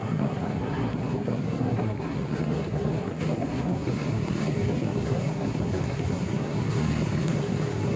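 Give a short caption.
Steady engine drone and road noise of a moving vehicle, heard from on board, unchanging throughout.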